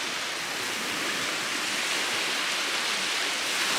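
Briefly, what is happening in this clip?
Steady wash of surf on a sandy beach, swelling and easing slowly as the waves come in.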